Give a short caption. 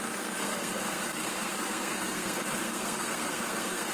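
An engine idling steadily, with a few short knocks from shovels working a grave.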